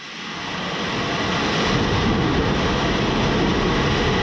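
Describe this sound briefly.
Soyuz-2.1a rocket's first-stage engines firing at liftoff.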